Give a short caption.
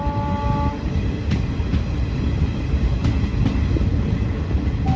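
Indian Railways Garib Rath Express train running along the track: a steady heavy rumble with rail-joint clicks.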